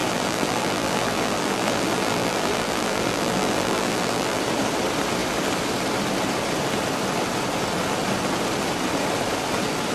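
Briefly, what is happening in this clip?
Steady rain heard from inside a car: an even, unbroken hiss.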